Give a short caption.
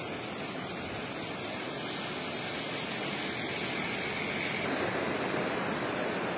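Fast-flowing floodwater of the swollen Trishuli River rushing steadily below a bridge, an even, unbroken water noise.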